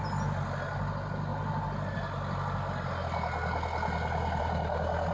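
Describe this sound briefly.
Tractor engine running steadily, growing louder as it draws near.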